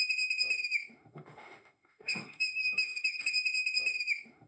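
Wooden wheel-driven bobbin winder turning, with a high, rhythmic squeal and regular clicks as it winds thread. The squeal stops about a second in and starts again about two seconds later.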